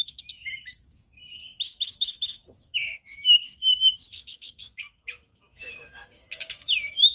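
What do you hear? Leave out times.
Male hill blue flycatcher (tledekan gunung) singing loudly and without let-up: a long, varied run of high whistled notes, slurred glides and rapid trills.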